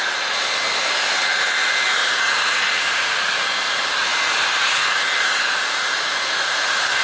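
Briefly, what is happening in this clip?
Corded Toro electric leaf blower with a 12-amp motor running steadily, blowing water off a car's trunk. A steady high whine sits over the rush of air, which swells and eases a little as the nozzle is swept across the panel.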